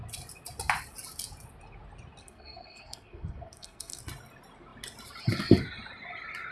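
A cat eating dry kibble from a stainless steel bowl: irregular crunching and light clicks of kibble against the metal, with a louder bump a little after five seconds in.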